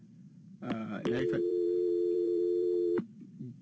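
Telephone dial tone: a steady, unbroken tone of two blended pitches lasting about two seconds, cutting off suddenly, heard over a phone line after a few words of speech.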